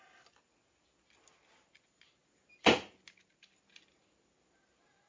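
A single sharp knock of hard PVC pipe parts being handled and fitted together, about two and a half seconds in, followed by a few light clicks.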